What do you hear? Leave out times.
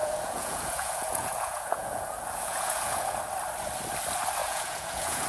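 A 50-inch fiberglass RC speedboat running at full speed on 8S electric power, its brushless motor giving a steady whine over wind and water noise.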